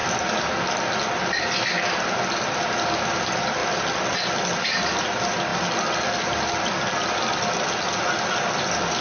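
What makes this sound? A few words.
frying food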